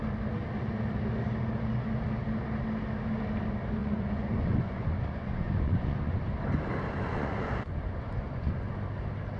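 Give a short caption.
Boat diesel engines running.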